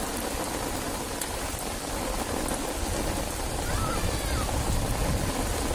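Steady rain falling on shallow floodwater, an even hiss.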